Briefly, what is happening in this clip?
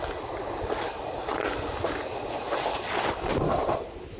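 A few faint scuffs and clicks.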